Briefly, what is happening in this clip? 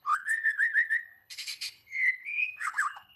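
Male white-rumped shama singing loud, varied phrases: clear whistles, fast rattling trills and notes that swoop up and down, one after another with only short pauses.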